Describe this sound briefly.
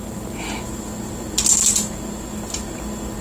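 Aluminium foil on a baking sheet crinkling in short crackles as hands press a ball of cookie dough flat onto it.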